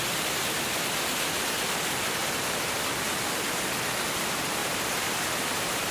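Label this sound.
wind noise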